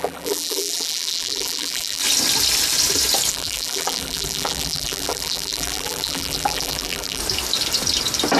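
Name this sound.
frying food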